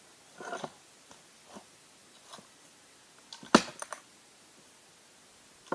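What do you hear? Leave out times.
Stones knocking together as they are set by hand into a dry-stone wall: three sharp clacks.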